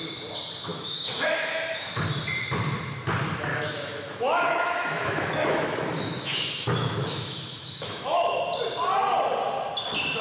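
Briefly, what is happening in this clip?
A basketball bouncing on a gym floor during play, with indistinct shouting and calls from players. The sound echoes around a large gymnasium.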